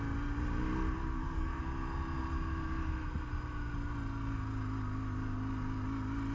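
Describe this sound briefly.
BMW R1150GS Adventure's boxer-twin engine running under way.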